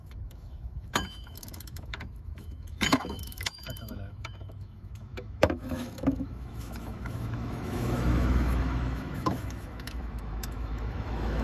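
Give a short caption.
Metal hand tools and engine parts clinking and tapping during work on a car engine.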